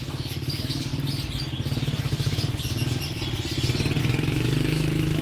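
An engine running with a fast, even pulsing beat, growing louder and loudest about four and a half seconds in.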